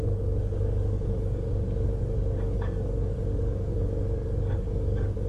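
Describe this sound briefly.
Log truck's diesel engine idling, heard inside the cab as a steady low hum.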